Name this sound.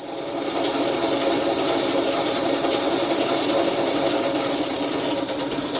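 metal lathe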